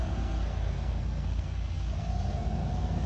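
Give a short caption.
Heavy diesel engines of several antique crawler dozers running under load as they push dirt, with engine pitch rising and falling a few times as the machines work.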